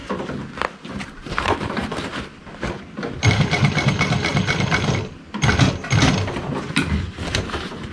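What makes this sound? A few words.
sewing machine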